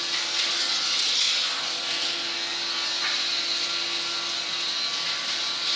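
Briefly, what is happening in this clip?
Woodworking machines and their dust-extraction system running together.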